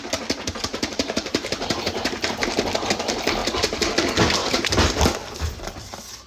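Chopped salad rattling inside a lidded plastic container as it is shaken hard: a fast, continuous clatter with a few heavier thumps, dying away near the end.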